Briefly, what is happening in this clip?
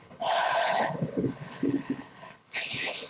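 A person's faint audible breathing.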